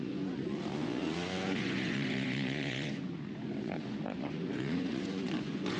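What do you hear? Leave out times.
Several racing ATV engines revving up and down, their overlapping notes rising and falling continuously as the quads race around the motocross track.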